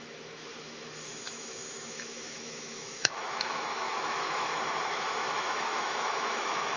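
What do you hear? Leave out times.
Butane gas soldering iron releasing gas with a high hiss.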